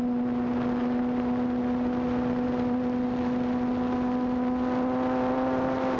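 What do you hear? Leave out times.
Onboard sound of an RC model airplane's motor and propeller, a steady drone at constant pitch.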